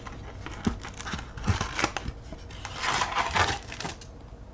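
Clear plastic wrap around a Topps baseball card pack crinkling and tearing as it is handled, in uneven crackly bursts with a few clicks, loudest about three seconds in.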